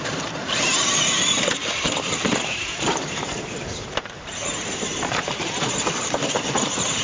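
Electric RC monster trucks racing over dirt: a high-pitched motor and gear whine that wavers in pitch with the throttle, with a few short knocks from the trucks hitting the ramps. The whine cuts out briefly twice.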